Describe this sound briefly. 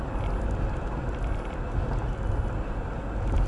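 Steady road and engine rumble inside a moving Mercedes-Benz car's cabin, as picked up by a dashcam.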